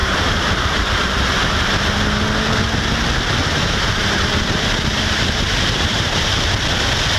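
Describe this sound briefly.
Steady wind roar over the microphone of an open-cockpit Caterham R400 at track speed. The car's engine is faint beneath it, rising in pitch as the car accelerates.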